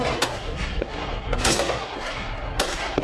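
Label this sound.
gunshot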